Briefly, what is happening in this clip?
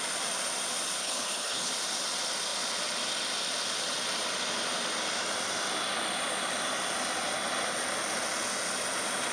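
Jet aircraft engine noise: a loud, steady rush with a high whine held throughout. Slow sweeps in the hiss come and go through the sound.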